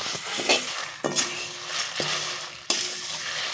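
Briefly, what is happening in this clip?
Whole spices (coriander seeds, cumin, fennel, dried red chillies and bay leaves) being stirred with a spatula as they dry-roast in a kadai: a steady rattling scrape of seeds over the pan, with a few sharp clinks of the spatula against the metal.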